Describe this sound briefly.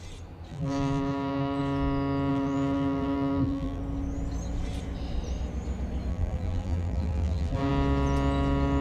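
Diesel locomotive horn sound from the model's GP7 sounding for the grade crossing.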